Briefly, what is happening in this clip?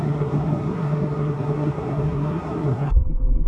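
A steady hum with rushing noise.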